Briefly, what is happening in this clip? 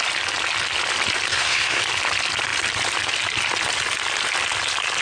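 Food frying in hot oil in a frying pan over a wood fire.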